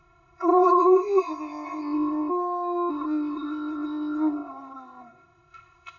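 A dog howling: one long, steady howl of about four and a half seconds that drops in pitch as it ends, followed by a few faint ticks.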